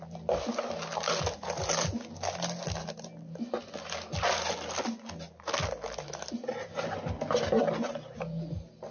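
Bubble wrap and clear plastic wrapping crinkling and rustling in irregular bursts as a plastic coffee dripper is unwrapped by hand.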